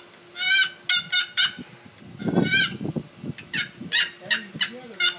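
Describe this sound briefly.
Wooden turkey box call, its paddle lid scraped across the box's edge to make a run of short, high, squawking yelps in quick groups.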